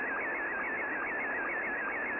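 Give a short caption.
Slow-scan TV (SSTV, Scottie 1 mode) image signal on shortwave single sideband.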